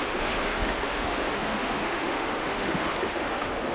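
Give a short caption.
Flowing river water, a steady rushing noise.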